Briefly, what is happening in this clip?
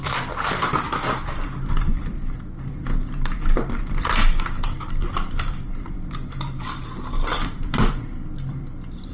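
Hands unboxing a sealed hockey card box: plastic wrap tearing and crinkling and cardboard being handled, with scattered sharp clicks and taps.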